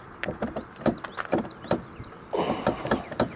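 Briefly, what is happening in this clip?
Scattered light clicks and taps of a hand feeling along the front of a car's hood for the hood release.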